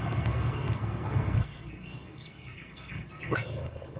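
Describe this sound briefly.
Birds chirping in the background.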